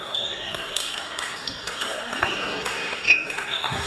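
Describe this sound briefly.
Table tennis balls ticking on tables and bats, many short irregular pings at differing pitches overlapping throughout, with indistinct voices in the background.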